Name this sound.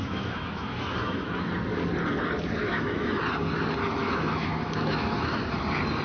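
motor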